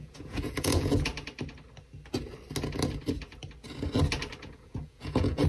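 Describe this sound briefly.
Small hand carving tool cutting into basswood: an irregular run of short slicing and scraping cuts.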